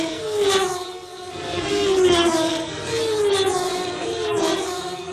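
Racing car engines going past one after another, each engine note falling in pitch as the car passes, with tyre hiss rising and falling at each pass.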